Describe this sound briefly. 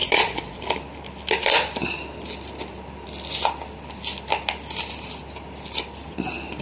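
Lip balm blister pack being torn open by hand: the cardboard backing card rips along its tear strip and the plastic blister crackles, in irregular snaps and crinkles.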